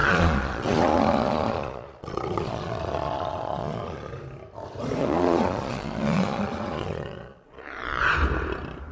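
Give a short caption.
Tiger roaring.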